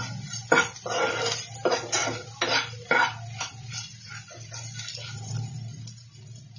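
A spatula stirring a tadka of chillies and spices in a nonstick frying pan: irregular scrapes and knocks against the pan, several a second, thinning out near the end.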